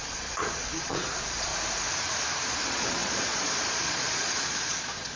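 A steady hiss, with a sharp clink of a spanner against the steel frame about half a second in and a softer clink half a second later; a few faint ticks near the end.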